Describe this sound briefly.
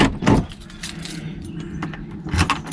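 Keys on a lanyard jangling, with the clicks and clunks of a uPVC front door's handle and lock as it is shut and locked with a key.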